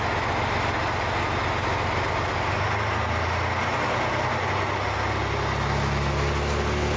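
Diesel railcar engine running, heard inside the passenger cabin. Its low drone builds up about halfway through and grows louder near the end.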